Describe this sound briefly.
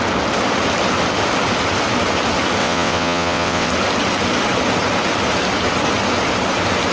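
Steady rain falling, an even hiss of drops that goes on without a break.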